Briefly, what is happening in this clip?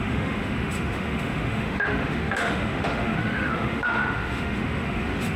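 Iron weight plate being slid onto a barbell sleeve.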